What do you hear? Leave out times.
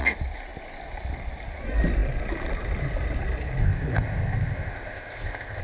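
Underwater recording among a pod of spinner dolphins.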